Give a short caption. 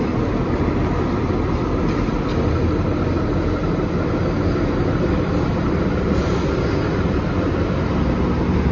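Fire engine's diesel engine running as the truck pulls out of the station and drives off, slowly growing louder.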